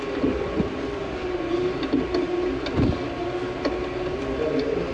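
Stationary exercise bike being pedalled: a steady whir that wavers slightly in pitch, with occasional knocks, the loudest about three seconds in.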